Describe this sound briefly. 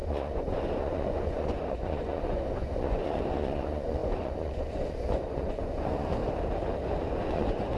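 Motorcycle riding along, heard from the bike.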